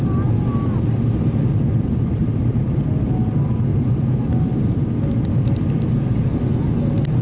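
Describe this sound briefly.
Steady airliner cabin noise in flight: the constant low rush of the jet engines and airflow heard from a window seat.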